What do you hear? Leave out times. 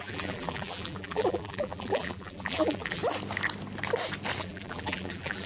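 Cocker spaniel puppies eating from bowls: irregular small smacking, crunching and clicking noises of chewing and lapping, with the odd little puppy squeak.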